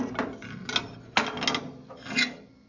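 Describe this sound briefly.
Several loud knocks and clanks of metal parts being handled on a steel welding table.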